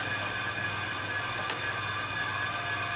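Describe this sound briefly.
Bench brake lathe resurfacing a brake rotor: a steady, high-pitched metallic ringing from the cutting bit on the spinning rotor, over the hum of the lathe's motor.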